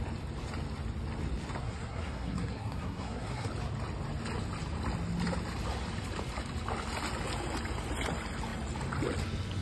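Wind buffeting the microphone over the splashing of a swimmer doing front crawl in a pool; the splashes grow louder and sharper in the second half as the swimmer comes close.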